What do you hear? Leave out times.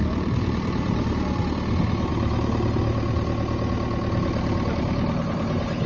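JCB backhoe loader's diesel engine running as the machine moves about on loose earth, its note shifting as the load changes.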